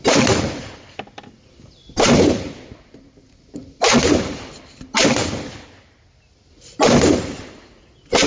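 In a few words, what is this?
rifle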